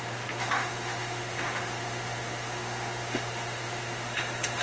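Steel flywheel bolts being placed and started by hand into the crankshaft flange: a few light metallic clicks, then a quick cluster of clicks near the end, over a steady low hum.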